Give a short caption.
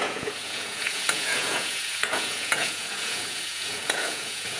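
Black chickpeas and onions sizzling in oil in a kadhai, stirred with a metal spoon that clinks and scrapes against the pan again and again.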